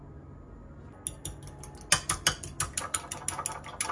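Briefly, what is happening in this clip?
Metal fork beating a raw egg in a ceramic bowl.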